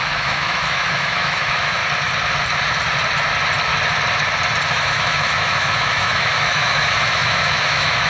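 1999 Claas Mega 204 combine harvester running steadily while threshing turnip rape: an even drone of engine and threshing machinery.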